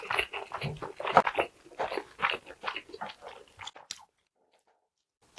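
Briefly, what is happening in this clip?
Close-miked biting into and chewing of a whole Korean blood sausage (tong-sundae).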